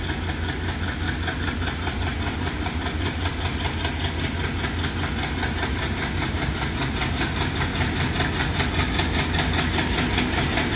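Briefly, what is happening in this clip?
ALCO diesel locomotive hauling a BCNHL covered-wagon freight train on its approach, its deep engine rumble growing steadily louder as it nears.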